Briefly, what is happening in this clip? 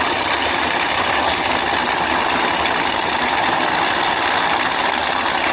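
Nitromethane-burning supercharged V8 engines of NHRA Funny Cars idling on the starting line, a loud, steady, rapid chatter with no revving.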